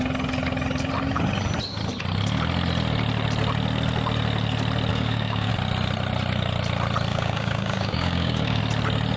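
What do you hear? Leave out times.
Small motor of a miniature DIY tractor running steadily, broken by two brief drops.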